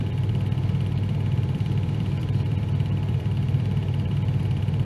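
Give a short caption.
Steady, unvarying low drone of a car running at constant speed, with no revving or gear changes.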